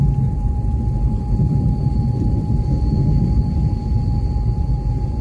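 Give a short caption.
Cabin sound of a Moscow Central Circle electric train (Lastochka) running along the track.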